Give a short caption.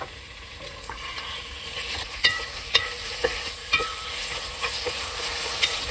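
Eel pieces sizzling as they stir-fry in perilla oil in a stainless steel pot, with scattered clicks and scrapes of a spatula against the pot.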